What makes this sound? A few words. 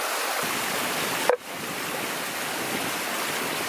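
stream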